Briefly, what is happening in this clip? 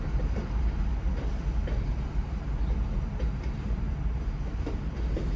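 Freight train rolling past a grade crossing, heard from inside a stopped car: a steady low rumble with irregular clacking of wheels on the rails.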